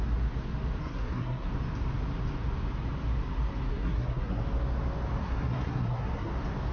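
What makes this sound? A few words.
vehicle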